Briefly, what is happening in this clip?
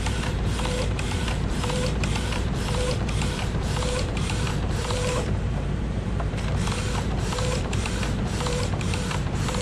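Epson L805 inkjet printer printing onto a card in its tray: the print head carriage runs back and forth in a steady mechanical run.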